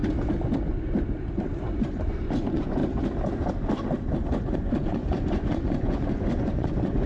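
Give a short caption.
Alpine coaster sled running along its steel track, its wheels giving a fast, steady clickety-clack rattle over a continuous rumble.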